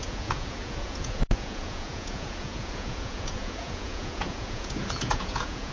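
A few faint computer mouse and keyboard clicks over a steady background hiss. The clicks come singly, with a quick cluster near the end. The hiss cuts out for an instant about one and a half seconds in.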